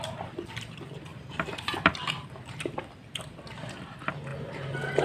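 Close-up chewing and mouth sounds of people eating fried noodles and fritters, with scattered small clicks. Near the end a rooster starts to crow.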